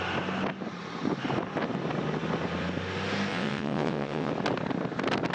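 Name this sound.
diesel engine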